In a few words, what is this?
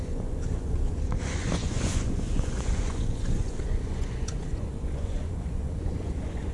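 boat engine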